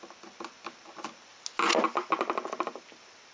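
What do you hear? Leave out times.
Light, scattered clicks and taps of small parts and a hand tool being handled while a jet ski carburetor is taken apart.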